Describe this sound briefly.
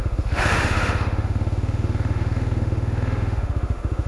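Honda CB150X's single-cylinder engine running steadily.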